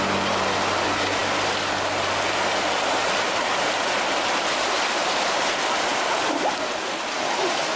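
Fast whitewater mountain river rushing over rocks, a steady, even rush of water.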